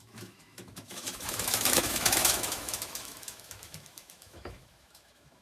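Racing pigeons' wings flapping as they take off out of the loft, a rustling clatter that swells to its loudest about one and a half seconds in and then fades. A short soft knock comes just before the end.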